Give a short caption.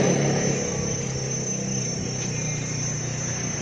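Insects chirring steadily in one thin, high-pitched, unbroken tone.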